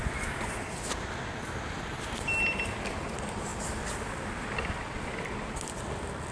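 Busy indoor background noise while walking through ticket gates, with a few sharp clicks and one short high beep about two seconds in, like a gate's card reader accepting a card.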